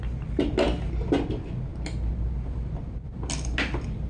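Light clicks and taps of 3D-printed plastic parts being handled, as press-fit caps are pushed onto the wheel axles of a 3D-printed windup car. The clicks come singly in the first two seconds and in a quick cluster near the end.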